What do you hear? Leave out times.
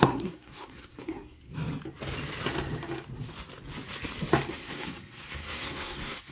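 Crinkling and crackling of a plastic bubble-wrap bag being handled and opened to take out metal costume jewellery, with a couple of sharp clicks.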